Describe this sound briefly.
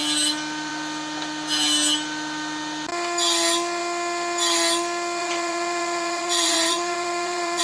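An electric woodworking power tool's motor runs with a steady whine while it cuts wood.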